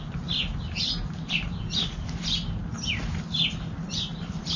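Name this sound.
chickens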